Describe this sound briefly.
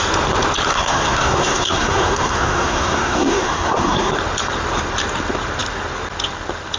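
Close-miked chewing of crunchy green papaya salad.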